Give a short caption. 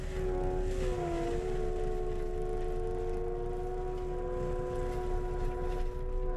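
Skid steer forestry mulcher running under load, heard from inside the cab: a loud, low engine rumble under a steady whine.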